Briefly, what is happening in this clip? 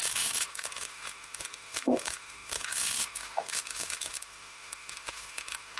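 Hand tools and wood pieces handled on a workbench: a handsaw picked up and a board moved, giving irregular scrapes, rubs and light clicks with no steady rhythm.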